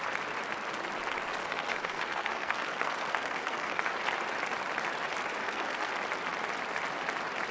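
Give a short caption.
Large concert-hall audience applauding steadily, a long ovation that gradually eases off in loudness.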